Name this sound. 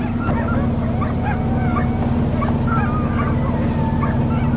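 dog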